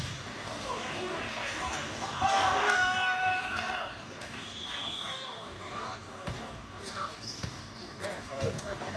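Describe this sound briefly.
A volleyball rally in a large echoing gym. There are sharp smacks of the ball being struck, two of them standing out, and short high squeaks from sneakers on the court floor.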